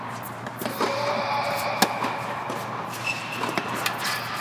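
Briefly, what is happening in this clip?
Tennis balls struck by racquets in a baseline rally on an indoor court.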